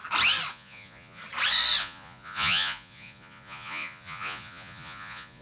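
Hobby-grade electric RC car's motor and drivetrain whining in short full-throttle bursts, the pitch rising and falling with each burst. There are three loud bursts in the first three seconds, then several weaker, shorter ones.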